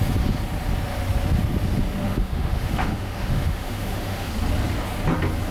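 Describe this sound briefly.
Caterpillar 420F backhoe loader's diesel engine running steadily, with a few short knocks.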